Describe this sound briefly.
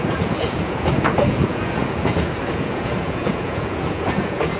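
MEMU passenger train rolling slowly into a station, heard from its open door: steady wheel rumble on the rails with irregular clacks over rail joints.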